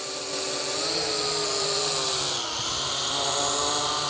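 Drocon DC-08 quadcopter's brushed motors and propellers buzzing in flight as it climbs. The whine rises in pitch about a second in and dips briefly near the end of the third second as the throttle changes.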